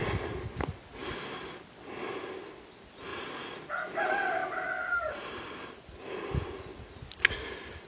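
A rooster crows once, about three and a half seconds in, a single call lasting about a second and a half.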